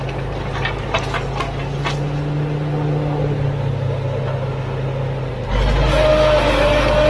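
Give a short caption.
Caterpillar D4 7U crawler bulldozer's four-cylinder diesel engine running steadily under load as it pushes through gorse, with brush cracking and snapping.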